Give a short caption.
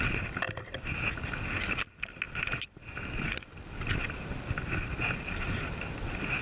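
Rustling and scraping handling noise close to the microphone as fly line is pulled and handled. A continuous flickering high chirr runs underneath throughout.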